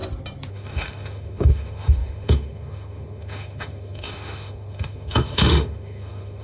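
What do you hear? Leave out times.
Saba cooking bananas being peeled by hand on a wooden cutting board: the thick skins tear and rustle as they are pulled off, with a few sharp clicks.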